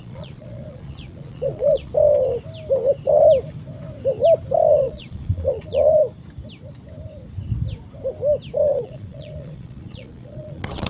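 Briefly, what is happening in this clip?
A decoy spotted dove cooing in runs of short repeated coo phrases, with pauses between the runs.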